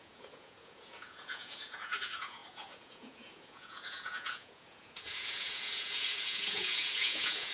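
Manual toothbrush scrubbing teeth, faint and scratchy. About four and a half seconds in, a steady hiss of running water from a tap starts and carries on.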